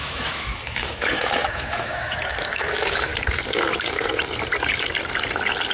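Liquid dripping and splashing from a handful of small raw fish as they are lifted out of a plastic bowl and held over it, with many small drips falling back into the bowl. It starts about half a second in.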